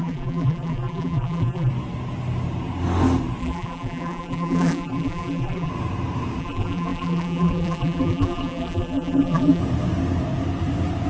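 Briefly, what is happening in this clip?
Sydney Trains double-deck electric train pulling out of the platform, its traction motors whining and rising in pitch as it gathers speed.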